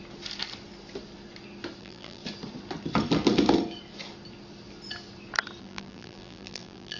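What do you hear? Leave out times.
Cats eating dry kibble from bowls: scattered clinks and rattles of food against the bowls.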